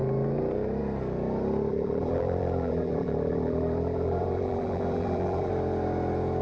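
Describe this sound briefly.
Can-Am ATV engine revving up and falling back over and over.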